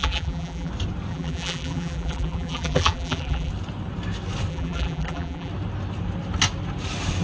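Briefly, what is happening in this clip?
Metal serving spoon clinking and scraping against aluminium cooking pots as curry is scooped into a plastic bag.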